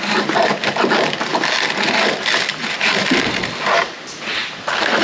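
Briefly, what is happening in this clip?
Repeated, irregular scraping and rubbing strokes against the Hummer H3's bodywork as it is being cleaned up.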